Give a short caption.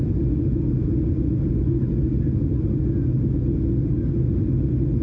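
Steady low rumble of a Boeing 737-800 airliner cabin, from its CFM56-7B engines and rushing air, with an even hum underneath and no change in pitch or level.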